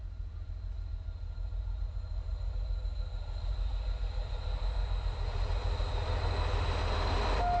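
A TEM2 diesel shunting locomotive running light toward the listener, its engine and wheel rumble growing louder as it nears, with a faint whistle tone held in the background. About seven and a half seconds in, its whistle sounds loud and steady, sagging slightly in pitch as the locomotive comes past.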